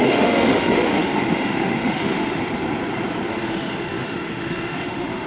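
Train coaches rolling along the rails away from the listener, a steady running noise that fades gradually as the last car recedes.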